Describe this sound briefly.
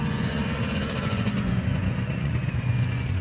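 Snowmobile engine running.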